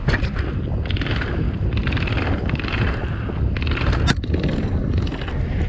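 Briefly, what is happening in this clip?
Wind buffeting the microphone and tyre rumble of a YT Capra Core 1 full-suspension mountain bike being ridden on paved track.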